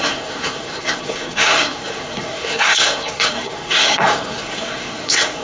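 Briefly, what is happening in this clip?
Close-miked eating and drinking sounds.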